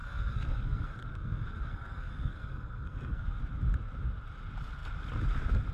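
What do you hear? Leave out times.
Kayak moving through river rapids: steady rushing water with wind buffeting the microphone, and a few sharp splashes of the paddle blade.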